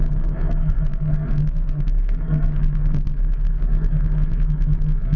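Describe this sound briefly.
Steady loud wind rush and road rumble on a bicycle's handlebar-mounted camera as the bike rolls along a paved mountain road.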